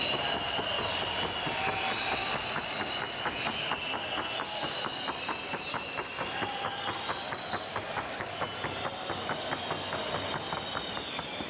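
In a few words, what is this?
horse hooves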